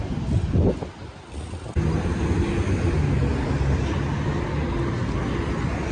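Road traffic on a city street: a steady low rumble of passing vehicles. There is a brief louder burst just under a second in, and the sound changes abruptly about two seconds in.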